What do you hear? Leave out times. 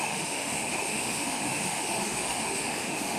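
Shallow creek rapids rushing over and around boulders, loud and steady.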